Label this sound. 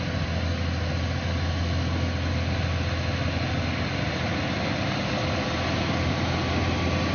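motor grader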